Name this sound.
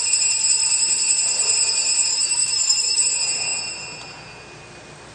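altar bell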